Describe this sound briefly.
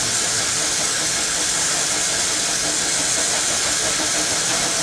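Steam hissing steadily from a standing narrow-gauge steam locomotive.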